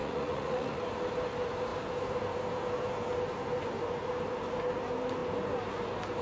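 Steady mechanical drone with one constant hum running through it and no change in level.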